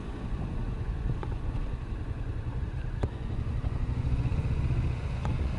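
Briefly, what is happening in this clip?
Yamaha MT-07's parallel-twin engine running under way, its pitch rising and falling repeatedly with throttle and gear changes.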